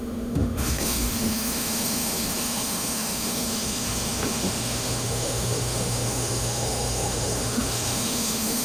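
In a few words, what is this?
faucet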